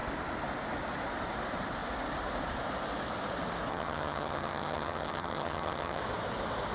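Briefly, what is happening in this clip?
Steady rush of a small creek cascading over mossy rocks, swelling gradually louder as it comes closer.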